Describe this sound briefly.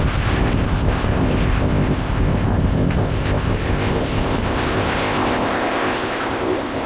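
Rushing water and wind buffeting the microphone during a ride down a water slide.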